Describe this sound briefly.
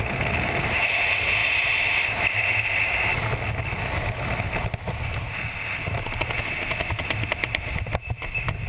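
Freefall wind rushing over a GoPro's microphone, loud and steady.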